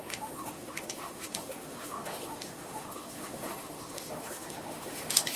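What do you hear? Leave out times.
Hand crimping tool being squeezed onto a distributor-end connector of a copper-core HT lead: faint small ticks and rubbing over a low steady hum.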